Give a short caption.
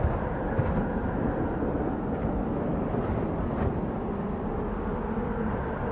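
Wind blowing across the microphone in open desert: a steady low rush of noise without any tone.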